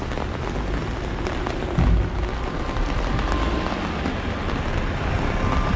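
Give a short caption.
Heavy rain falling, a dense steady patter of drops.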